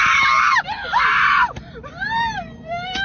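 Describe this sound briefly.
People screaming inside a car.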